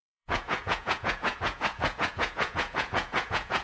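A steady train of short, even pulses of noise, about five a second, starting half a second in.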